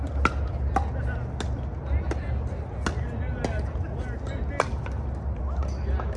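Pickleball paddles striking a plastic ball in a rally: a series of sharp pops, roughly one every half second to second, some fainter ones from neighbouring courts. Under them a low steady rumble and faint distant voices.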